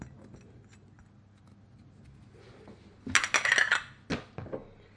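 China crockery clinking: faint light clicks, then a short burst of clattering about three seconds in, followed by two softer knocks.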